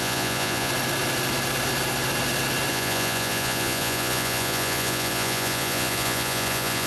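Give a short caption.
EMD F40PH-2 diesel locomotive's 16-cylinder 645 engine running at a steady speed close by, with no change in pitch or level, a deep drone under several steady high tones.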